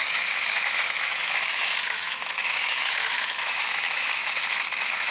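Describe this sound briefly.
Toastmaster immersion blender running steadily in a stainless steel pot of iced brine, its motor whirring and the blade churning the water to dissolve the salt and mix the spices evenly.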